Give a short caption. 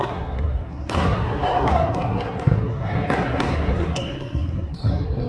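Badminton doubles rallies in a large hall.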